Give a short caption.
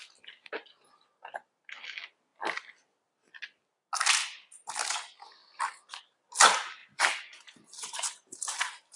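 Footsteps crunching over rubble and debris: an irregular run of sharp crunches, each step a short gritty crunch.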